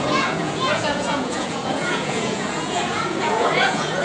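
Many children's voices chattering at once in a large hall, fairly quiet, with no recitation going on.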